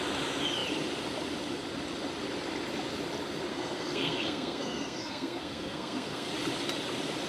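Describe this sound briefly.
Steady rushing noise like a running stream, with a few faint short high chirps here and there.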